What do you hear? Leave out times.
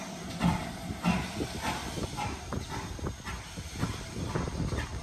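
Steam hissing, with irregular knocks and clanks.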